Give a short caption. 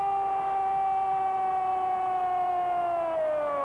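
A TV football commentator's long held goal cry.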